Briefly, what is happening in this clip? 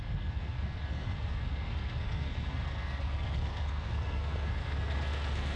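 Class 35 Hymek diesel-hydraulic locomotive hauling a passenger train past.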